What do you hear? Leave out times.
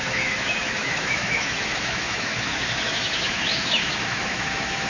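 Creek water rushing steadily over rocks.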